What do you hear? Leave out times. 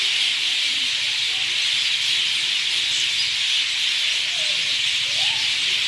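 Dense chorus of many birds chirping at once, blending into a steady, high, hiss-like din.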